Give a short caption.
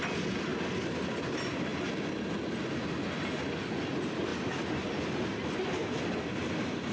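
Freight train's covered hopper and tank cars rolling past close by, a steady, loud rumble and clatter of steel wheels on the rails.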